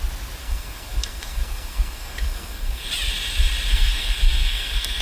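Hubsan 107D+ micro quadcopter's motors spinning up about two and a half seconds in and holding a steady high-pitched whine of several close tones. Before that, a few faint clicks over a low rumble of wind on the microphone.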